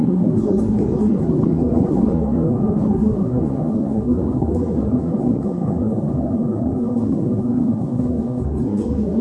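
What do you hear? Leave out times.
A 39-inch Nepalese wind gong sounding a dense, sustained low wash, kept going by repeated light strokes of a hard rubber ball mallet. A slow pulsing throb runs underneath.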